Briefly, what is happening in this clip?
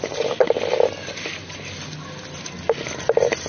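Small white myrtle berries dropping by the handful into a plastic bowl.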